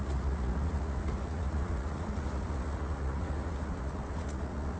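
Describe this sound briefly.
Grab dredger's crane machinery running steadily, a low mechanical drone, as the clamshell grab bucket is hoisted out of the water and swung over the barge.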